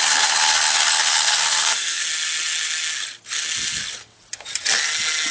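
Milwaukee 12-volt cordless electric ratchet running in bursts, spinning a 10 mm deep socket on an extension to remove a bolt. A long run of motor whir gets quieter about one and a half seconds in and stops, followed by a brief blip, and the ratchet starts up again near the end.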